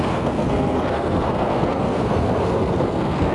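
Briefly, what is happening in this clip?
Wind rushing over the microphone of a moving motorbike, mixed with the bike's engine and road noise. It is a steady, heavy low rumble with no change in pace.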